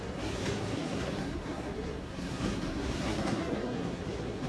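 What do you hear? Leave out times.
Freight cars of a mixed manifest train rolling past close by.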